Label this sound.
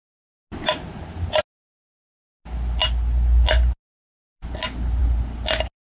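clicks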